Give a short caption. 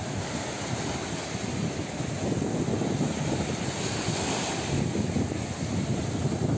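Steady roar of sea surf washing onto a sandy beach, mixed with wind rumbling on the microphone, swelling and easing a little.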